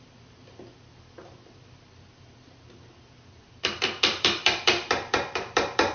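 A quick run of sharp metal taps at a tilt-head stand mixer's raised flat beater over its steel bowl, about five a second, starting about three and a half seconds in: cheesecake batter being knocked off the beater.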